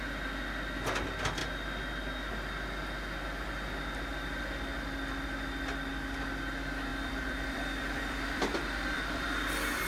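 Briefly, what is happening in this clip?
Posch SpaltFix S-375 circular-saw firewood processor running with a steady hum and a high whine.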